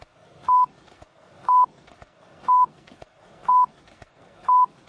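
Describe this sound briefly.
Film-leader countdown beeps.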